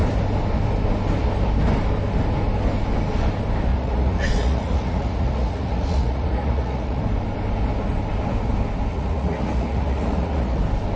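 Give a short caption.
ER9M electric multiple unit running along the track: a steady low rumble and hum.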